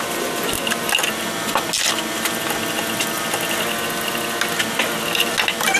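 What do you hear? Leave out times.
Hand tools clinking and knocking on the metal of an engine as the camshaft sprocket (cam gear) bolts are worked loose, in scattered sharp clicks.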